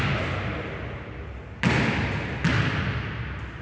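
A basketball bouncing on a hardwood gym floor: three sharp thuds, one at the start, one near two seconds in and one shortly after, each ringing on in the hall's echo.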